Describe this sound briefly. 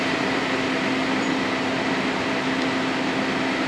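Cabin noise of a Boeing 787-8 climbing after takeoff, heard beside its Rolls-Royce Trent 1000 engine: a steady rush of air and engine noise with a few faint humming tones.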